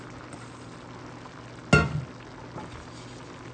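A faint, even sizzle of crawfish tails cooking in a pan, with one sharp clank of a utensil striking cookware about one and a half seconds in and a light tap a second later, as a cheese mixture is scraped out of a pot into the pan.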